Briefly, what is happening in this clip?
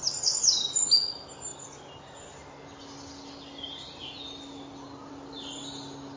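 Many birds chirping and twittering.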